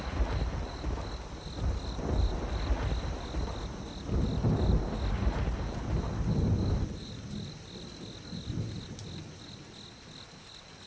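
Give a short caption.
Thunderstorm: a heavy rolling rumble of thunder over steady rain.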